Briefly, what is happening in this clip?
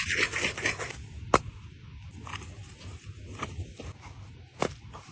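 A knife chops garlic on a wooden board in quick, repeated strokes.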